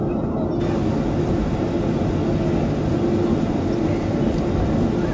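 Jet airliner's engines running at low power while taxiing, heard inside the cabin as a steady hum and rush.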